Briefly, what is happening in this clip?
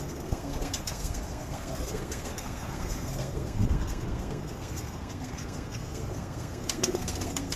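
Domestic pigeons cooing in their loft.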